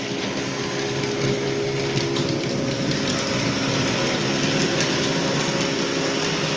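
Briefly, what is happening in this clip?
H0-scale model trams running on layout track.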